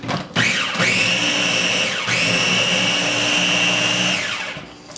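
Ninja press-top chopper's motor whirring as it blends cornbread batter. It spins up about half a second in, dips briefly and picks up again a couple of seconds later as the top is let up and pressed again, then winds down near the end.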